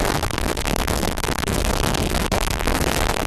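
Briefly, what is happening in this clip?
Harsh noise wall: a dense, unchanging wall of distorted static at full loudness, from deep rumble up to high hiss, with no rhythm, pitch or breaks.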